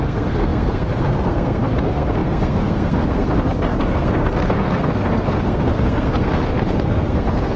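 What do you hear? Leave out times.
Royal Enfield Meteor 350's single-cylinder engine running at a steady cruise, heard under heavy wind buffeting the microphone at road speed.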